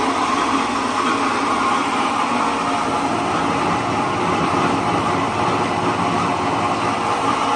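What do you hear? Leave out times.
Small electric rice mill running steadily as it mills rice, a dense, even machine noise of motor and grain passing through it.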